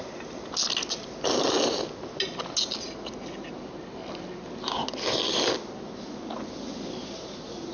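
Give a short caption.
A person eating hot instant noodles: several short slurps as the noodles are sucked off the fork, with chewing between them.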